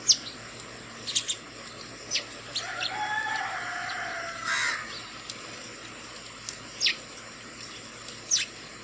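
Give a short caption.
House sparrows chirping at a seed feeder: short, sharp chirps throughout, now single, now bunched into quick runs.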